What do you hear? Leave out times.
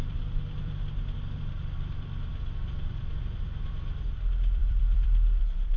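Case 580 backhoe's diesel engine running under load while plowing snow, heard from inside the cab.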